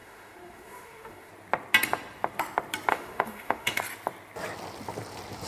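Kitchen knife chopping a mushroom on a cutting board: a quick run of sharp strikes, several a second, starting a little under two seconds in. Near the end it gives way to a steady sizzle from the stew frying in the pan.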